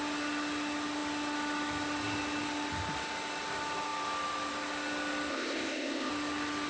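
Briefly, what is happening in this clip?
Robot vacuum cleaners running across a hardwood floor.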